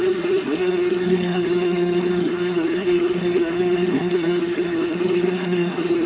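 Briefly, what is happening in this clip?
Electric motor of a small mains-powered appliance spinning up with a click, its whine rising in pitch and settling into a steady high hum that runs evenly.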